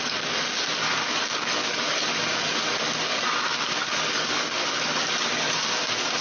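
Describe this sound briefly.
Raw meatballs sizzling in hot oil in a cast-iron skillet, the sizzle growing louder in steps as more meatballs are laid in.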